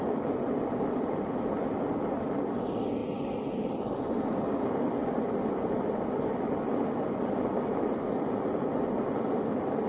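Gas blowtorch flame running steadily against a plaster-and-cement test brick, a constant rushing hiss, with a brief change in tone about two and a half to three and a half seconds in.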